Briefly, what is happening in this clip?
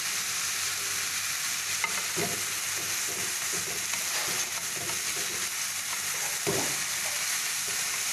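Sliced bitter gourd and tomatoes sizzling steadily in a stainless steel pan while a wooden spatula stirs them, scraping and knocking against the pan several times.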